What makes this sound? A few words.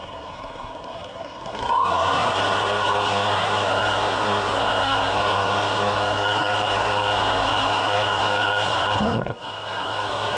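pulse jet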